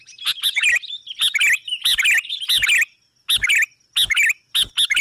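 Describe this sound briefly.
Sooty-headed bulbuls giving excited, quarrelling chatter calls in rapid bursts, one after another with short gaps: a lure call used to draw wild bulbuls in. A thin steady high tone runs underneath.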